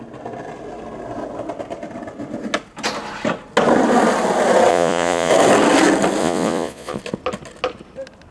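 Skateboard wheels rolling over rough concrete, a few clacks, then a hard clack about four seconds in and a loud scrape of the board for about three seconds. Scattered light clicks follow near the end.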